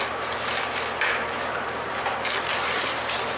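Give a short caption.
Handling noise of people eating at a table: plastic water bottles crinkling, bags and paper rustling, and small irregular knocks and clicks.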